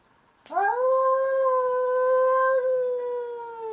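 Domestic cat giving one long, loud territorial yowl at a rival cat. It starts about a second in, holds a steady pitch for about three seconds and sags slightly in pitch as it ends.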